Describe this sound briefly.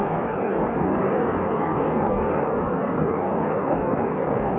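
Rockslide: rock and debris falling down a mountainside in one loud, continuous rumble that holds steady without a break.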